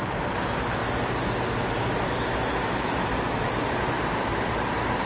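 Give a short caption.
Steady drone of semi-truck diesel engines running in a truck stop lot, with a low hum under a broad rumble.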